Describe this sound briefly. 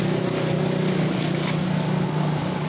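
A motor vehicle's engine hum passing by.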